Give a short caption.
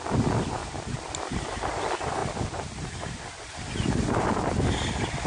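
Wind buffeting a phone microphone, swelling and fading in gusts.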